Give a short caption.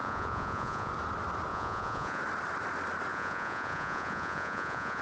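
Creek rapids: whitewater rushing and splashing between boulders in a loud, steady rush.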